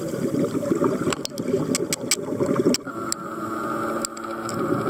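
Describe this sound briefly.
Underwater sound of a scuba diver's regulator breathing.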